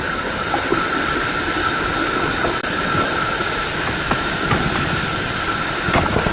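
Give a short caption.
Sawmill log band saw running steadily: a continuous hiss with a constant whine, and a few scattered knocks.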